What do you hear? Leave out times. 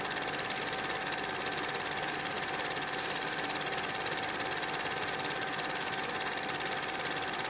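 Super 8 film projector running: a steady mechanical whirr with a constant whine, unchanging throughout.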